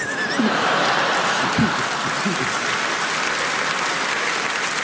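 Live audience applauding, building up in the first second and then holding steady, with a few brief calls or laughs from single voices in the first seconds.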